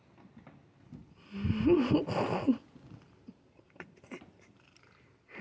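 Domestic cat giving one drawn-out, wavering meow a little over a second in, while being petted.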